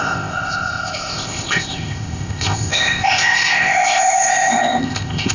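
A rooster crowing about three seconds in, one long call, over a few fainter clucking calls. Near the end come a few light knocks as the porcupine nudges a steel cup across the dirt.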